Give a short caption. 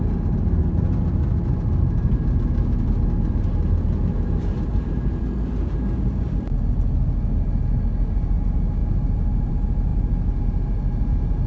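Inside a Class 170 Turbostar diesel multiple unit: the steady low rumble of the underfloor diesel engine running.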